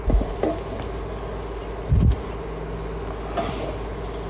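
Dull knocks of a spatula and pan as fish steaks in a simmering curry are turned, the loudest about two seconds in, with a few light clicks later. A steady buzzing hum runs underneath.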